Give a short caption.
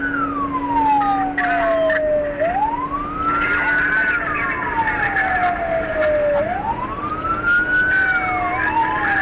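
Fire engine siren heard from inside the truck's cab.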